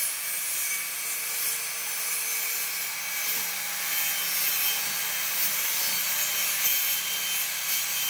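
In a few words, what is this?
power saw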